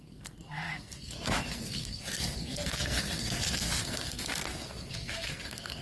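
Dry leaf litter rustling and crackling under a gloved hand working through it to cut and pull up wild mushrooms, with many small snaps and clicks.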